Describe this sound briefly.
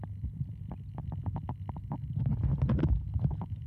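Muffled low rumble of moving pond water heard through an underwater camera.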